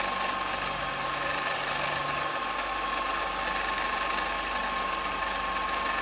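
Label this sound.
CNC mill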